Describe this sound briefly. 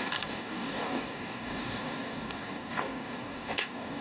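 Scattered small clicks and ticks of metal tweezers and a lube brush knocking against a mechanical keyboard's plastic stabilizer housing.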